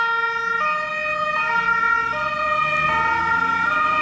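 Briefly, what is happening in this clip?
German two-tone emergency-vehicle sirens (Martinshorn), at least two sounding at once.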